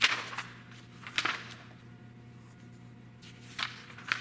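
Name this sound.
page turning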